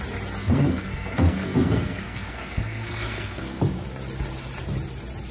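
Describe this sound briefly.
Onions and bell peppers frying in hot oil in a frying pan with a steady sizzle. A few short knocks and scrapes come as canned jack mackerel in tomato sauce is tipped into the pan and worked with a spoon.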